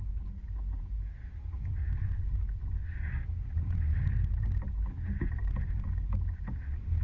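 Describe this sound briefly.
Boston Whaler's motor running steadily as the boat moves over choppy water, a dense low rumble mixed with water and wind noise. Scattered sharp knocks sound over it.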